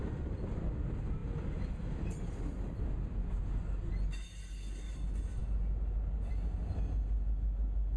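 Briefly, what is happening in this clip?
Double-stack container train's well cars rolling past, a continuous rumble of steel wheels on the rails with short high wheel squeals.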